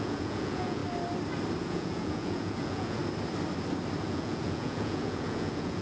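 Ferry at cruising speed: a steady, loud engine drone mixed with the rushing of the wake churning behind the stern.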